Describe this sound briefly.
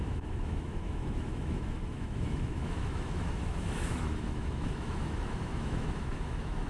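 Wind buffeting the microphone on a moving motorcycle, over the steady noise of its engine and tyres at road speed.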